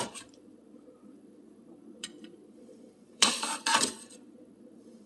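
Kitchen tongs knocking and scraping against an air fryer basket as chicken thighs are lifted out. There is a light click about two seconds in, then a brief clatter at about three and a half seconds, the loudest part, over a faint steady hum.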